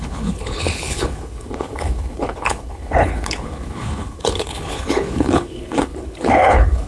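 Close-up eating sounds of a man biting and chewing pork curry meat and a raw cucumber slice, with many short wet mouth clicks and a few louder bites, the loudest near the end.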